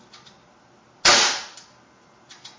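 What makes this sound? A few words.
air pistol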